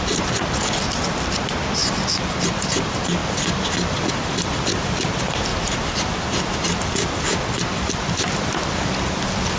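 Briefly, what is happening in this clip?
Knife blade shaving curls off a resin-soaked fatwood stick.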